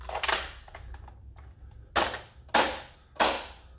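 A 15-round foam-dart magazine being pushed up into the magwell of a Dart Zone Pro MK4 blaster: four sharp plastic clacks, the last three about two-thirds of a second apart.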